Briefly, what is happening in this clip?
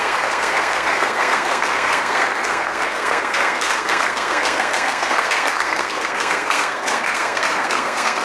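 Audience applauding, breaking out all at once and carrying on steadily.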